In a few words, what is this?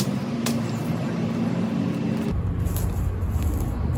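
machete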